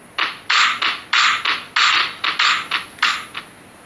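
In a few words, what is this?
keyboard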